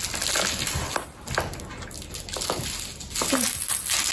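A cat biting and clawing a stuffed fish toy with a rough woven cover, giving scratchy rustling and crinkling. There are scattered sharp ticks, the sharpest near the end.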